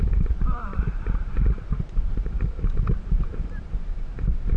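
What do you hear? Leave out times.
Mountain bike jolting over a rutted sandy dirt track, heard through a handlebar-mounted camera: a continuous rumble of uneven low knocks and bumps as the bike rattles over the ruts.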